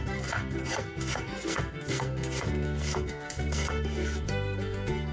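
Chef's knife slicing an onion on a wooden cutting board: about ten sharp knocks of the blade on the board, roughly two a second, then a pause and a last knock near the end.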